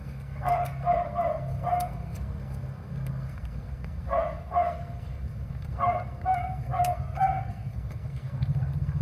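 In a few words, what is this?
dog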